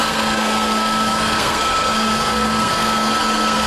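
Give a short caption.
Steady mechanical drone with a constant low hum and a faint high whine that wavers up and down, unchanging in level.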